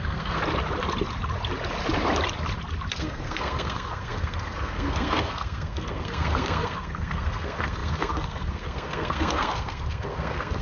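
Water lapping and trickling against a bass boat's hull over a steady low hum.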